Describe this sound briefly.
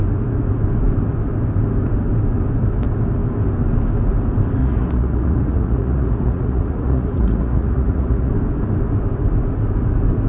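2015 Hyundai i20 driving at a steady pace, heard from inside the cabin through a dashcam: a constant low rumble of engine and tyre road noise.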